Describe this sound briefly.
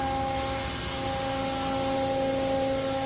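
Soft-cloth car wash machine at work: water and foam spraying onto the car with a steady hiss, over a constant humming whine from the wash machinery.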